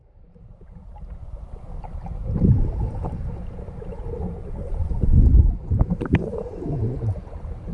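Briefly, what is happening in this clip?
Muffled, irregular sloshing and gurgling of water heard through a camera held underwater, with a few sharp knocks.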